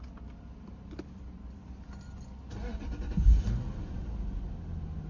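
Lexus engine cold-started after sitting overnight. A few light key clicks come first, then the starter cranks briefly about two and a half seconds in and the engine catches and settles into a steady fast idle, smooth and quiet.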